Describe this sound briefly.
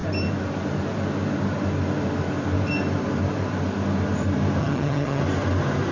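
Faber kitchen chimney's extractor fan running with a steady whoosh and low hum.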